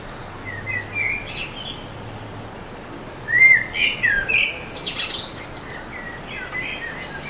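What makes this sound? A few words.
bird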